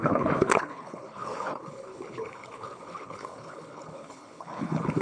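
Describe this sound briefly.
Scuba diver's exhaled bubbles gurgling out of the regulator, heard underwater.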